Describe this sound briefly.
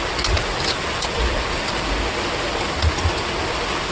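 Wooden jigsaw puzzle pieces clicking and sliding on a tabletop as hands pick them up and fit them: scattered light taps.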